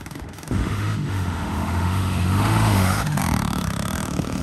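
Yamaha TT-R90 mini dirt bike's small four-stroke single revving as it is ridden across the grass, getting much louder about half a second in as it comes close. Its engine note climbs and then drops around the middle.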